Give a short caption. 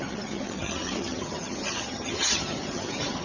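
Water boiling hard in a stainless steel saucepan, a steady bubbling hiss, as raw chicken thighs are put in to blanch.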